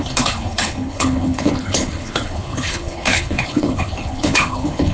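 A spoon stirring thick, wet prawn and liver masala in a stainless steel pressure cooker, with irregular clinks and scrapes of metal against the pot.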